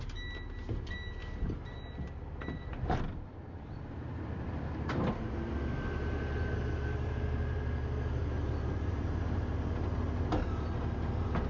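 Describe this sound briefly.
Truck cab warning buzzer beeping on and off amid clicks and rattles.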